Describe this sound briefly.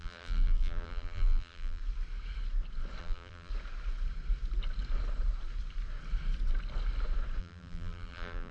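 Stand-up paddle strokes through calm sea water.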